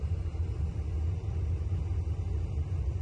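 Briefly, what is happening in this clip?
Residential air handler's blower running with the system in cooling, a steady low rumble of moving air. The system is cooling normally with the repaired coil holding.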